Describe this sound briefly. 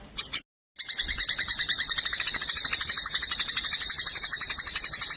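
Long-tailed shrike (cendet) singing a high, shrill chatter.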